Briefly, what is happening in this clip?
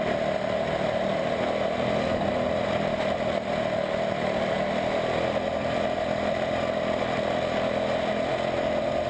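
A quarter midget's single-cylinder Honda engine running flat out under racing load, heard close up from on board the car. The engine note holds steady, its pitch wavering only slightly through the turns.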